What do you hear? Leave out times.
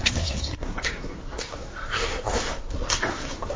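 Close-miked person eating spicy duck curry: chewing and biting, with irregular mouth clicks and an occasional crunch.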